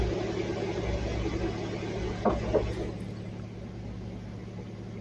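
Steady low background hum of a room picked up by an open microphone, easing off a little after the middle, with one short click about two and a half seconds in.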